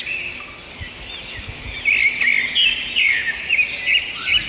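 Forest birds and insects chirping: many short, high chirps overlapping unevenly, busiest in the middle. A few faint low thuds lie underneath.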